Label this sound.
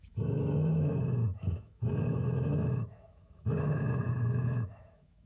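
dog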